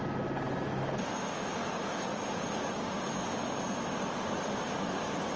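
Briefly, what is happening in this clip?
Aérospatiale AS350 Écureuil helicopter running on the ground with its main rotor turning.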